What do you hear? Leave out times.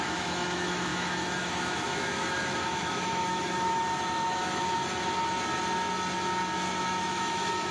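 Tractor-powered stationary threshing machine running steadily while stalks are fed into it. The tractor engine and the thresher's drum make a loud, even mechanical drone with a steady whine over it.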